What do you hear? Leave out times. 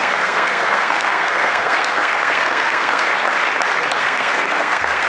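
Audience applauding steadily for a long stretch.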